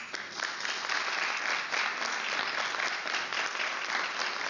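An audience and the panel applauding, a dense steady clapping that starts all at once at the close of the session.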